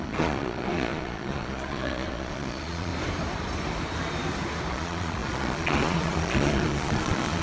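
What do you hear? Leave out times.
A Randen (Keifuku Electric Railroad) single-car electric tram pulls slowly into the platform. Its motor and wheel rumble grows steadily louder as it comes alongside, with a couple of sharp clicks from the wheels on the track.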